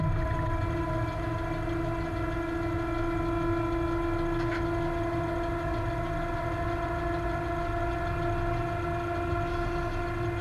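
Inside the cab of a ČD Cargo class 130 electric locomotive under way: a steady hum of the locomotive's machinery over a low rumble of the wheels running on the track. A short heavy thump comes right at the start, and a faint click about halfway through.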